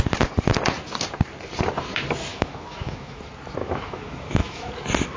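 Sharp, irregular clicks and taps: several in quick succession in the first second, then scattered single ones.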